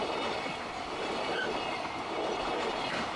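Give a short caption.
JR Freight container train hauled by an EF210 electric locomotive passing close: loud clickety-clack of the wagons' wheels over the rail joints in an even rhythm, with a level-crossing warning bell ringing steadily.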